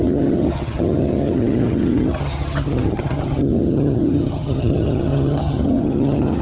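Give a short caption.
Dirt bike engine on a trail ride, its pitch rising and falling again and again as the throttle is opened and rolled off.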